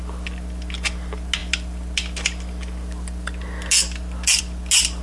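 Small metallic clicks from a Deen 3/8-inch drive roto ratchet being handled: a few faint ticks, then three sharper clicks about half a second apart near the end.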